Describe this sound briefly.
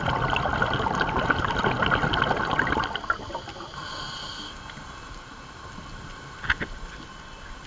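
Underwater sound through a camera housing: a faint steady hiss.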